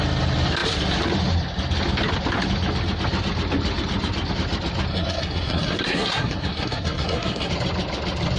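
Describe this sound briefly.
Steyr-Puch air-cooled flat-twin engine of an Invacar Model 70 running steadily, heard from inside the cab, freshly started in sub-freezing cold on thick oil.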